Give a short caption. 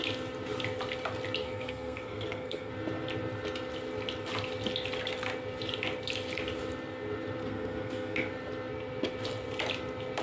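Soft wet mud squeezed and crumbled by hand over a tub of muddy water: irregular small crunches, with drips and little splashes as pieces fall into the water. A faint steady hum lies underneath.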